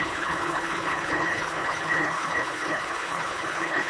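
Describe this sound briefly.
Countertop blender running steadily, churning a liquid mix of milk, eggs and condensed milk: a steady high motor whine over a rushing, swirling noise.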